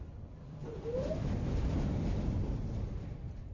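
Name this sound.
wind noise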